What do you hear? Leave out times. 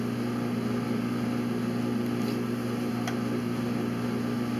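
Steady low room hum, with a handful of sharp clicks and taps from the chess game (pieces set down or the clock pressed) scattered through it.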